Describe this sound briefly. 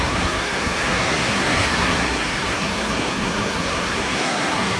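Small waves breaking on a sandy beach.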